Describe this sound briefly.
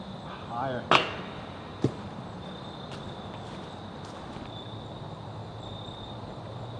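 A steady high insect trill from the surrounding woods.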